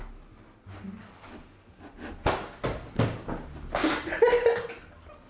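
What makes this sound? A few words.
crinkly sheet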